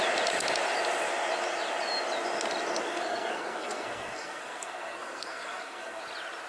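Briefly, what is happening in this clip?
Freight train of tank wagons rolling past on the track below, a steady rumble of wheels on rails that fades as the train pulls away.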